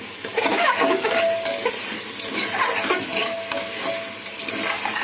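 Metal spatula stirring chunks of jackfruit and potato into frying masala in an aluminium pressure cooker, with repeated scraping strokes against the pot over a sizzle.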